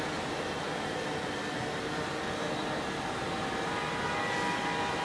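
Steady city background noise, a hum of traffic and machinery with a few faint steady tones running through it.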